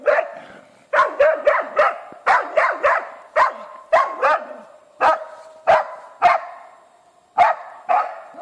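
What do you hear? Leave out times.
Small hunting dog baying a wild boar.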